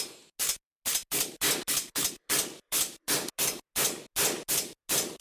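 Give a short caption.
Suppressed AR-15 rifle shots.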